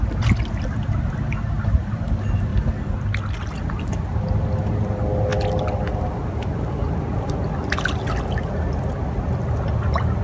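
Small drips and splashes of water as a golden retriever dips her muzzle in the shallows at the edge of a dock, over a steady low rumble. A faint humming tone comes in for a couple of seconds midway.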